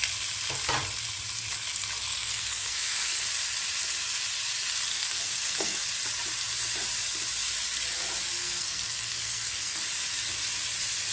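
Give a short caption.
Sliced onions, green chillies and chopped tomatoes sizzling in hot oil in a frying pan while a spatula stirs them.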